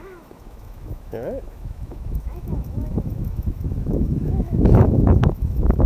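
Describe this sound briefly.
Footsteps on the wooden boardwalk planks while walking, with gusts of low rumbling wind on the microphone that rise and fall several times.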